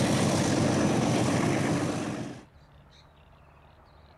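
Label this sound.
diesel locomotive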